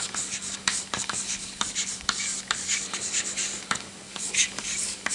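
Chalk writing on a chalkboard: faint scratching strokes broken by sharp taps as letters are formed, a few taps a second at irregular spacing.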